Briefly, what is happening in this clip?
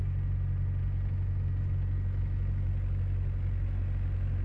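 Socata TB-9's four-cylinder Lycoming engine and propeller running steadily at taxi power, heard from inside the cabin as a loud, even drone.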